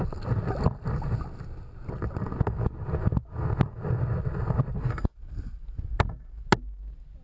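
Water sloshing against an underwater camera's housing in shallow water, a muffled, rushing low rumble. About five and a half seconds in it drops away suddenly, leaving a quieter background with three sharp clicks.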